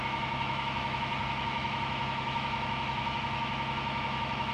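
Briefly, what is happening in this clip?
Aerial ladder fire truck's diesel engine running steadily, powering the ladder as it is raised and extended, with a steady high-pitched whine over the engine.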